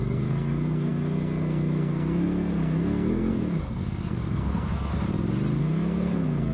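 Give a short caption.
UTV race buggy's engine heard from inside the cage, revving up and down again and again as the throttle is worked over rough ground.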